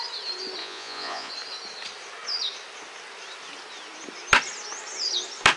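Two sharp chopping strikes about a second apart, over birds chirping; a rustle follows near the end.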